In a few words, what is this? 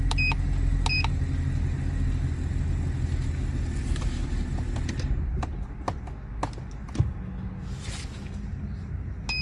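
car engine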